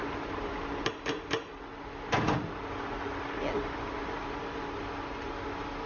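Sliced hotdog scraped off a plastic cutting board into a stainless steel soup pot: three quick knocks about a second in, then a louder clatter just past two seconds, over a steady appliance hum.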